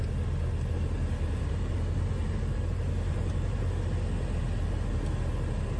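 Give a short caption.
Piston engine and propeller of a light single-engine airplane running steadily in flight, heard from inside the cockpit as a constant low drone.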